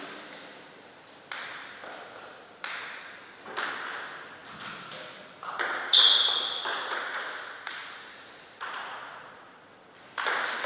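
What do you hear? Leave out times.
Table tennis ball bouncing on the table and struck by the bats in a rally: a string of sharp, ringing clicks at uneven spacing.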